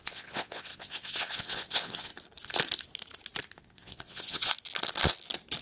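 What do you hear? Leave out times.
Foil wrapper of a 2020 Playoff football trading-card pack being torn open and crinkled by hand.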